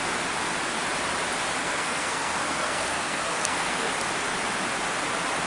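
Heavy rain heard from inside a room: a loud, steady hiss, too loud to hold an interview over.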